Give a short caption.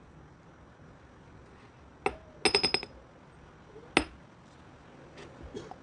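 A glass jar clinking and rattling as dry white crystals such as sugar or salt are shaken and poured into it.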